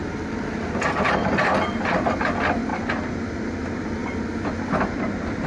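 Cat 320D excavator's attachment working through rock, with irregular cracking and crunching of rock over the steady running of the diesel engine.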